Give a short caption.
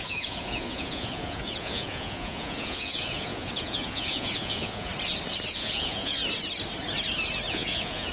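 Wild birds chirping and calling in a dense, continuous chorus of short high calls, with a faint steady high-pitched tone underneath.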